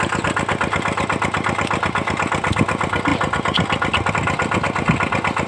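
Small engine-driven water pump running steadily with a fast, even beat, with a couple of brief knocks about two and a half and four and a half seconds in.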